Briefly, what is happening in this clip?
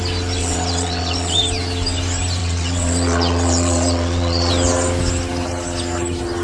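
A large flock of birds in a bare tree, many calling at once in a steady chorus of short chirps and squeals.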